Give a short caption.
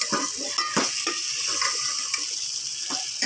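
Taro root pieces frying in ghee with browned meat in a metal pot, sizzling as a metal spoon stirs them. The spoon scrapes and clinks against the pot again and again.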